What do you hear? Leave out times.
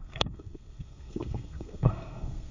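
Water sloshing and gurgling against an underwater camera.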